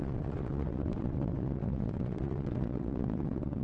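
Atlas V rocket's RD-180 booster engine firing in powered ascent: a steady, low rumble.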